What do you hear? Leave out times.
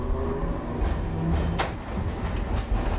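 Hankai Tramway Mo 351 streetcar running, its nose-suspended (tsurikake) traction motors whining over a low rumble from wheels and rails.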